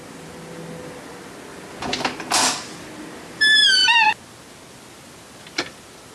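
A door latch clicking sharply, then a short, high, wavering squeak lasting under a second; another single click near the end.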